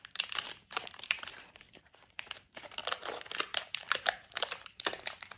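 Foil blind-bag packet crinkling and crackling irregularly in the hands as it is cut open with scissors, with one louder crackle near the end.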